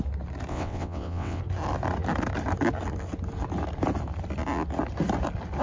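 Leather stirrup leather being forced through a saddle under its sheepskin fleece lining: leather and fleece rubbing and scraping irregularly, with scattered small clicks and one sharper knock about two-thirds of the way through.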